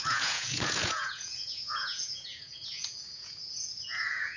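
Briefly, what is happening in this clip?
Crows cawing now and then over steady high chirping of small birds.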